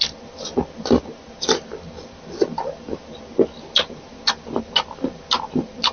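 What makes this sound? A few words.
chewing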